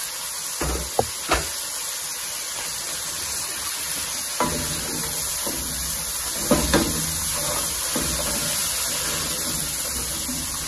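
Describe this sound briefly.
Onions and snails sizzling in oil in an aluminium pot while sliced greens are stirred in with a wooden spatula, with a few short knocks of the spatula against the pot.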